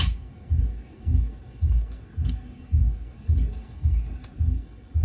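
Fiskars fabric scissors snipping through double-faced satin ribbon: a run of soft low thumps a little under twice a second, with a few sharp clicks of the blades, the first just after the start.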